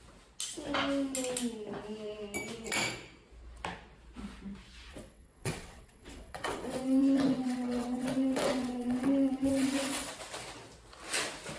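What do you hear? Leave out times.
A metal spoon stirring, scraping and clinking in a plastic mixing bowl, with scattered light taps.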